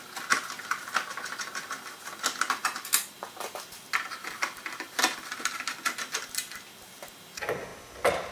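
Hand screwdriver backing screws out of a fluorescent shop light's sheet-metal cover: a run of small, irregular clicks and scrapes. Near the end come a few louder knocks as the metal cover is gripped and handled.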